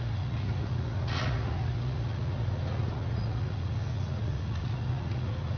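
A steady, low engine drone hums without a break, with a brief hiss about one and a half seconds in.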